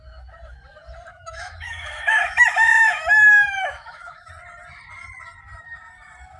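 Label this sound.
rooster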